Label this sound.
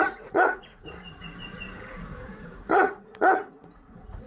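dog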